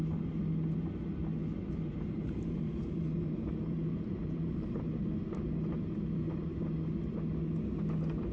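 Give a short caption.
Jet engines of a Boeing 737 airliner heard from inside the cabin: a steady drone with a strong low hum running through it.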